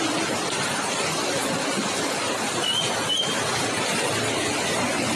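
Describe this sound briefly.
Steady hiss of heavy rain falling on a wet road.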